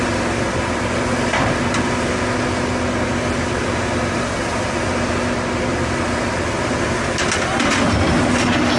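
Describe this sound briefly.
Caterpillar 320C excavator's diesel engine running steadily.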